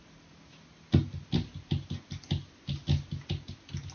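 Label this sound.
clicking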